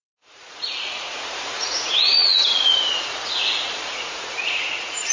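Outdoor-style ambience laid over the opening: a steady hiss fading in, with short bird-like chirps and one whistle that rises and then slowly falls about two seconds in, the loudest moment.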